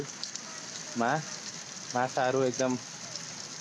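Steady rush of water pouring from a row of spouts into a pool.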